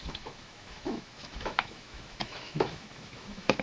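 Puppy eating from a dish: scattered small clicks and crunches of chewing and of the dish being nudged, coming irregularly a few times a second.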